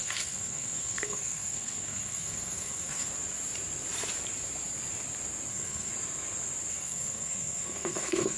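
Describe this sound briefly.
Steady, high-pitched trilling of insects in the pond-side vegetation.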